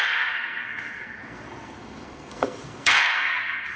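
Two wooden staffs clacking together twice, about three seconds apart, as a horizontal staff strike is met by a side block. Each clack is loud and rings on, fading over about a second, with a smaller knock just before the second.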